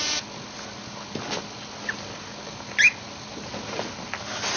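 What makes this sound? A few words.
electric hum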